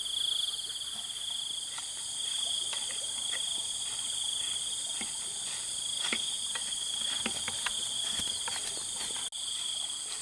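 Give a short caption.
Steady insect chorus, a high chirring, with water trickling and splashing over it.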